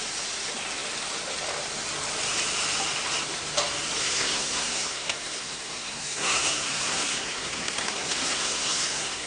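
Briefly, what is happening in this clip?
Working laundry ambience: a steady hiss of steam and machinery over a low hum.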